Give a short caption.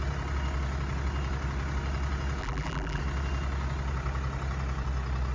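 Diesel tractor engine running steadily under load while climbing a steep road, heard from on board the tractor as a loud, low, even drone.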